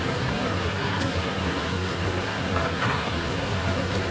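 Steady fan-like hum and whoosh, with a strong low hum and a few faint light ticks.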